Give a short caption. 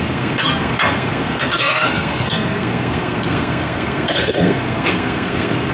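Metal spatulas scraping and clinking on a flat steel griddle, several short clicks and two longer scrapes, over the steady sizzle of egg frying on a pancake.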